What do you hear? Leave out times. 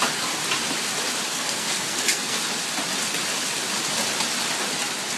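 A hailstorm: hail and rain pouring down steadily, a dense even hiss with a few sharper ticks of stones striking.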